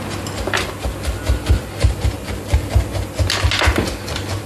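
A wooden chopstick jabs bonsai soil down among the roots of a freshly potted tree, working it into the gaps. It makes faint, irregular soft taps and gritty scratching, with a couple of sharper clicks about a second in and again around three and a half seconds in.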